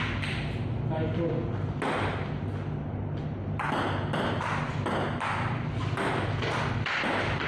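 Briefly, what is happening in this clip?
Table tennis rally: the celluloid/plastic ball clicking off paddles and the table again and again in quick, uneven succession, with short shouts of voices between points.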